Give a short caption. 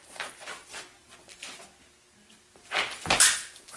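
Fencers' footwork on a hard floor.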